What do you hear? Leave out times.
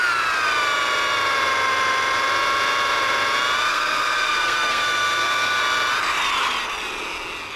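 Electric drill spinning a cloth buffing wheel charged with Tripoli compound against a small wooden piece turning the opposite way on a Jet mini lathe, the first buffing stage: a steady high motor whine with a rushing hiss.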